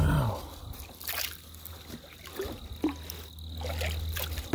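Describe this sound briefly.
Kayak paddling on calm water: scattered splashes and drips from the paddle blade.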